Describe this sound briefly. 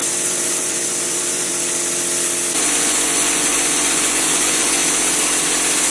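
Drywall texture spray rig running steadily, with the spray gun hissing as it sprays mud onto the wall for an orange peel finish.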